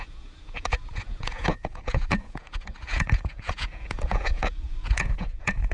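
Close handling noise on a GoPro camera: fingers and a glove rubbing and knocking on the housing, an irregular run of sharp clicks and bumps over a low rumble.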